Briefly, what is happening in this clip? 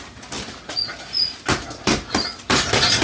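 Boxing-gloved punches thudding into a hanging punching bag in quick, irregular combinations, some strikes much louder than others.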